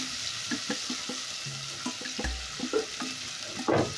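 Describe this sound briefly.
Sliced red onions sizzling in hot oil in an aluminium pan while a silicone spatula stirs them.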